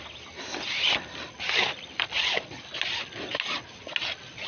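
A hooked climbing perch splashing and being dragged out of the water, with soft swishes of water and weeds, over a steady high-pitched insect drone. In the second half comes a run of sharp clicks, about two a second.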